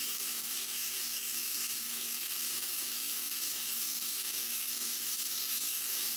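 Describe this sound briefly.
King mackerel steak frying in butter and garlic in a nonstick skillet.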